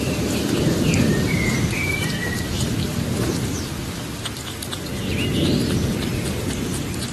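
European hedgehog chewing and smacking noisily, a dense run of small wet clicks over a low, uneven rumble. A few faint bird chirps sound in the background.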